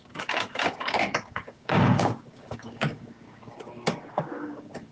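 A string of clattering knocks and clicks from gear being handled, with one loud bang about two seconds in.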